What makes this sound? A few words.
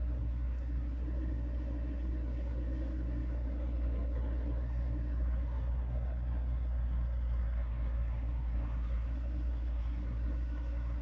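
diesel engine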